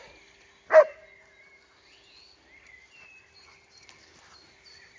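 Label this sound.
dog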